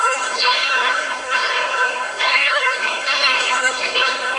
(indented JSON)
{
  "title": "neoscenes: Volker's patio in spring",
  "date": "2008-04-25 15:09:00",
  "latitude": "50.92",
  "longitude": "7.18",
  "altitude": "159",
  "timezone": "Europe/Berlin"
}